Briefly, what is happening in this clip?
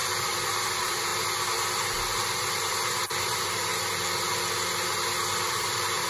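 Personal bullet-style blender motor running steadily while the cup is held pressed down on its base, puréeing cooked vegetables.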